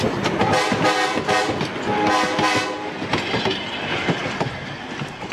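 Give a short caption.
Short diesel-hauled excursion train rolling past, its wheels clicking over the rail joints.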